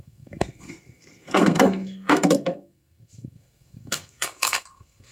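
Electrolux vacuum floor tools with chrome elbows being handled, set down and picked up on a hard floor: a series of knocks and clatters, the loudest about one and a half seconds in with a short ring, then a few lighter clicks near the end.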